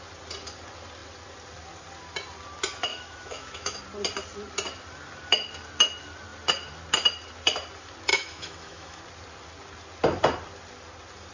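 A metal spoon clinks and scrapes against a glass bowl and a frying pan as rice is spooned into the pan, giving a string of sharp, ringing clinks and a louder knock near the end, over the faint steady sizzle of the pan.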